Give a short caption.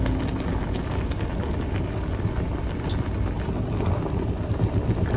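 A pot boiling on the stove, bubbling steadily with a fine crackle of small bursting bubbles.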